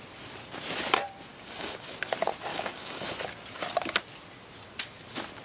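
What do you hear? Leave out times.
Rustling and handling of a fabric backpack as hands rummage inside it and pull something out.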